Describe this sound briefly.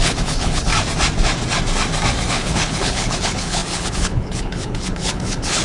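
Wide bristle brush scrubbing oil paint across a canvas in quick repeated strokes, laying in the sky wet-on-wet.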